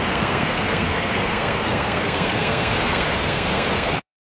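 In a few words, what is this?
waterfall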